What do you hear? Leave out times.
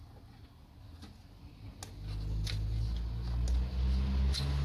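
Light clicks and taps of hands handling a diesel fuel filter canister and its plastic hose clips.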